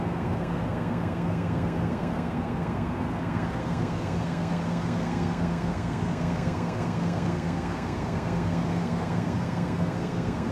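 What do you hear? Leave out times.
PL42AC diesel locomotive of a stopped commuter train running steadily, giving a constant low hum.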